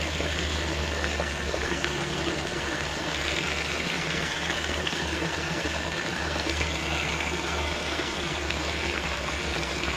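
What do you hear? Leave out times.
Dalia stream water flowing and trickling steadily, with some low rumble underneath. A short, louder, higher-pitched sound stands out late on.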